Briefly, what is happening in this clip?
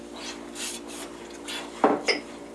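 Spoon scraping a cup and stirring in a stainless steel saucepan as eggs and vanilla go into a butter, cocoa and sugar mixture.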